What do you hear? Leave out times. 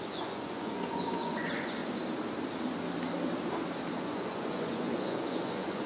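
Outdoor ambience beside a forest pond: a steady high-pitched chorus of calls carries through, with scattered lower bird calls and a constant background rush beneath.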